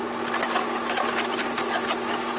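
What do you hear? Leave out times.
Irregular clicks, taps and metallic rattles of a hand tool and loose hardware as the wiring at an old electrical box is taken apart, over a steady low hum.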